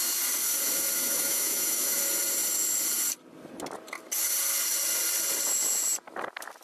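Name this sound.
cordless drill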